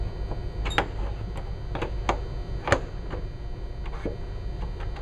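Scattered sharp clicks and taps, the loudest about a half and two and a half seconds in, as the windshield bag's metal mounting tabs are pushed down and the bag is worked in between the windshield and its bracket. A steady low hum runs underneath.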